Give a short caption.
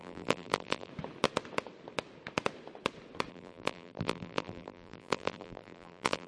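Aerial fireworks display.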